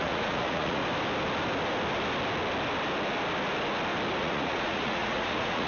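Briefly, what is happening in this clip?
Radio-controlled Tiger Moth model plane's motor, propeller and rushing air, picked up by a small camera mounted on the plane in flight. The sound is a loud, unbroken hiss with a faint motor tone drifting slightly up and down beneath it.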